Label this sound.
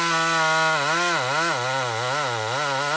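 chainsaw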